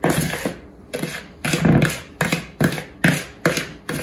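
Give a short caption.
Two table knives cutting butter into a crumbly flour-and-sugar mixture in a plastic mixing bowl.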